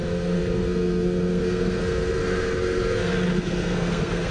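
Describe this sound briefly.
Kawasaki ZX-7R's inline-four engine running hard at high revs on track, with wind rushing loudly past the bike.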